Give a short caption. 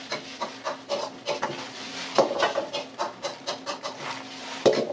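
Beaten egg sizzling loudly as it hits hot oil in a wok.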